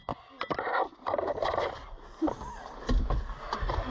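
Handling noise: an irregular run of sharp clicks and knocks with rustling as the camera and gear are moved about inside a wooden hunting blind.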